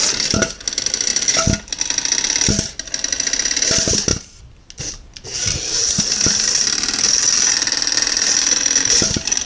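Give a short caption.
Hexbug Tombstone toy robot's small weapon motor spinning its 3D-printed asymmetric blade with a steady high-pitched whine, broken by many sharp knocks as the blade and robot strike a styrofoam block.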